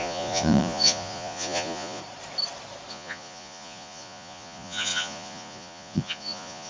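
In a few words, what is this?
bird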